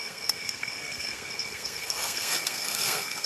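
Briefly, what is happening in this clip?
Night insect chorus: a steady, high, pulsing trill at two pitches.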